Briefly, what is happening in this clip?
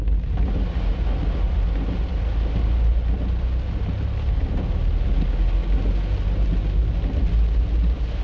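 Heavy rain on a moving car, heard from inside the cabin: a steady low rumble of the car and wet road under an even hiss of rain.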